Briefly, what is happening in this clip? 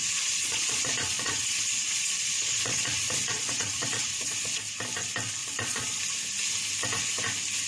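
Minced garlic sizzling in hot cooking oil in a stainless steel pot, stirred with a spatula in short strokes.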